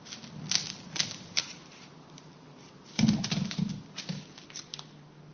onion rolling on counter and on wood table
food, onion, roll